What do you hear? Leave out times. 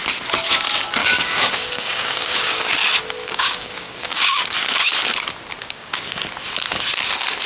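A cardboard mailer box being opened by hand, with paper packing crumpled and rustled in irregular crackling bursts.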